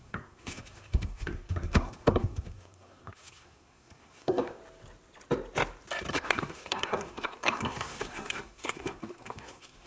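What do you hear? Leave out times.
Metal knocks, clinks and scrapes as a BMW E60's front steering knuckle and control arm are worked into place by hand.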